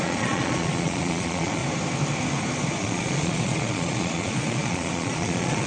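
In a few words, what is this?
factory machinery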